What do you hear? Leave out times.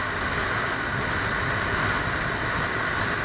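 Kawasaki Ninja 300 parallel-twin engine running at road speed, with wind rushing on the microphone.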